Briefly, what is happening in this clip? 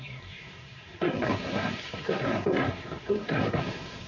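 Ladle stirring and scraping spice masala frying in a metal pot.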